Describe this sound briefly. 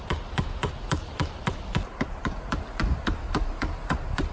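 Netball tapped quickly one-handed against a painted concrete-block wall.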